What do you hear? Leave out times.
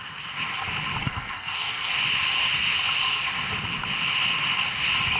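Skis running and scraping over packed snow, with wind rushing over a helmet-mounted camera microphone as the skier descends.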